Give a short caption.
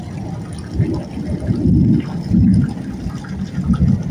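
Rain falling steadily in a storm, with several low rumbling gusts on the microphone.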